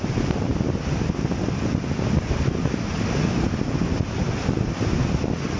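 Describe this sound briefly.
Steady rush of wind and road noise from a vehicle travelling at highway speed, with wind buffeting the microphone.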